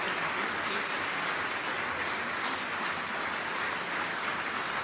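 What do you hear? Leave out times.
Large hall audience applauding steadily at length.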